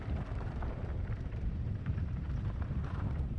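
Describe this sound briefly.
Wind buffeting an action camera's microphone: a heavy, uneven rumble that swells and eases, with scattered light crackles over it.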